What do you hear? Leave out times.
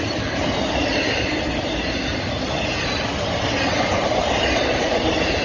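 Norfolk Southern intermodal freight train's double-stack well cars rolling past: a steady rumble of steel wheels on rail with clickety-clack over the rail joints and occasional sharp clicks.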